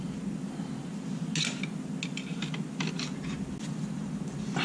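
Light metallic clicks and taps from the dogbone mount and its bolt being worked into line against the subframe, with one sharper knock about one and a half seconds in and a cluster of clicks near the end, over a steady low hum.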